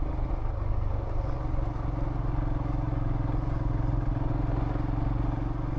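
Royal Enfield Himalayan's single-cylinder engine running at a steady, even speed while the motorcycle is ridden along.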